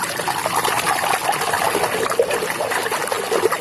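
A hand swishing and scrubbing a plastic toy in a tub of foamy, muddy water: steady sloshing and splashing.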